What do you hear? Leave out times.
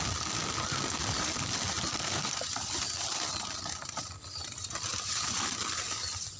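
Irregular rustling and scraping handling noise around a wire cage of netted munias, with faint fluttering and bird sounds from the caged birds.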